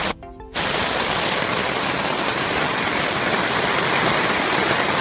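Heavy rain falling as a steady, even hiss, cut off briefly for under half a second a little under half a second in.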